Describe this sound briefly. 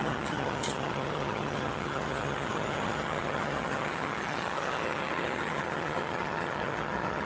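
Tram running along street track toward the stop, a rumble of wheels on rail that grows steadily louder.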